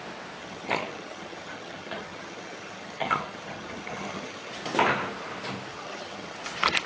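Light clicks and knocks of a shower head being handled and fitted back onto its shower arm: a few separate clicks, then a quick run of louder clicks near the end.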